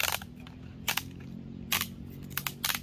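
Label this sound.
plastic housing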